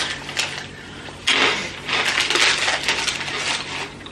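Crunching of Hula Hoops potato-ring crisps being chewed, with irregular crackles and a couple of sharper crunches, over the crinkle of small snack packets being handled.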